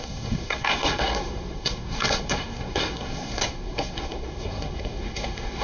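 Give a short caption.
Plastic Blu-ray case being handled on a desk: scattered clicks and taps, a few at a time.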